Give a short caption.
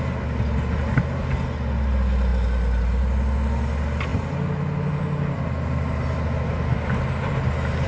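Caterpillar D7 crawler dozer's diesel engine running hard while the blade pushes a pile of dirt and rock.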